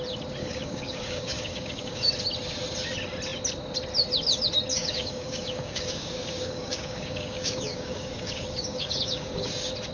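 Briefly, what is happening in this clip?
Birds chirping over a steady high-pitched insect drone.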